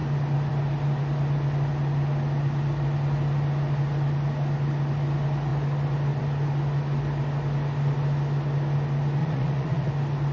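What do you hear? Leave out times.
Small motorized turntable running with a steady low electric hum.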